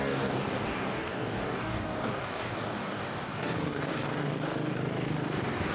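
Steady street traffic noise. A motor vehicle's engine passes close from about four seconds in, its hum louder for under two seconds before dropping away suddenly.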